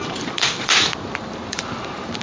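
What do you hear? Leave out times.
Wood fire crackling, with sharp pops at irregular intervals.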